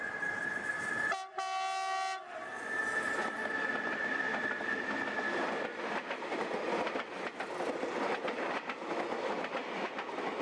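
Metrorail commuter train sounding its horn in one blast of about a second, roughly one and a half seconds in, over a steady high tone. From about six seconds in the train runs past with its wheels clattering over the rail joints.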